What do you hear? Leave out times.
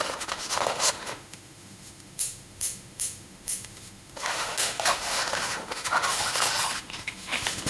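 Cardboard retail box and its packaging being handled and opened by hand: an irregular run of rustles, scrapes, crinkles and sharp taps as the box, inner tray and paper inserts are moved about.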